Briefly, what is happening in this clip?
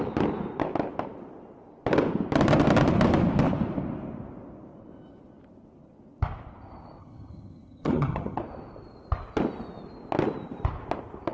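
Aerial firework shells launching and bursting.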